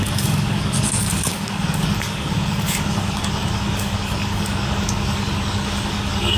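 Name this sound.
food handling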